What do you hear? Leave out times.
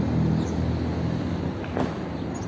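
Outdoor background noise.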